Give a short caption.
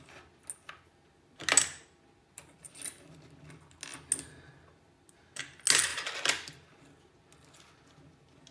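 Coins clicking and clinking as they are handled and put in one by one.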